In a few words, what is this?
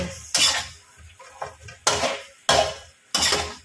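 wok stirring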